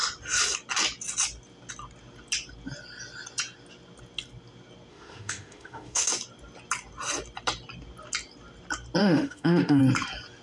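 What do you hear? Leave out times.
Close-up eating sounds of fried fish being eaten by hand: wet chewing and many short lip smacks and clicks.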